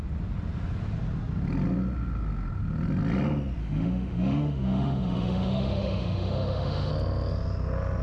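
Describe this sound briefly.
Car engines idling with a steady low rumble.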